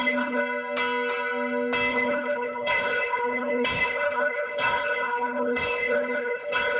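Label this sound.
church bell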